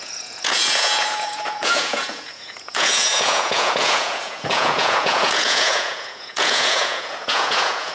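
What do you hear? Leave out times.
Smith & Wesson 610 revolver firing shot after shot on a pistol-match stage, each report sharp with a short echo.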